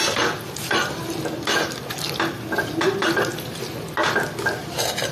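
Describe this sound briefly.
Steel ladle stirring a thick mix of cooked pulses in a nonstick kadai.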